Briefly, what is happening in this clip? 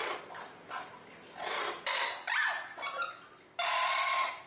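Orange-winged amazon parrot calling: a run of short squawks and chattering notes, one with a quick rise and fall in pitch.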